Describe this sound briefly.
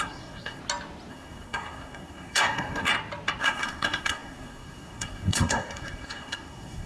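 Irregular metallic clinks and knocks from steel Smith machine parts being handled and fitted together during assembly.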